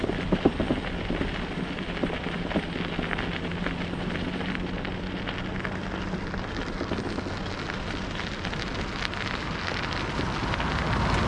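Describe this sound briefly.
Bicycle tyres rolling over a grit-strewn path with wind on the microphone, heard as a continuous rushing noise full of small crackles.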